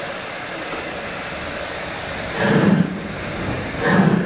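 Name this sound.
steam locomotive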